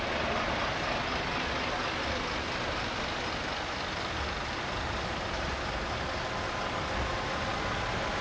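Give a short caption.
A convoy of heavy trucks driving slowly past one after another, their diesel engines running steadily.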